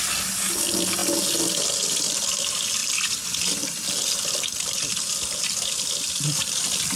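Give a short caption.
Water running from a tap into a sink.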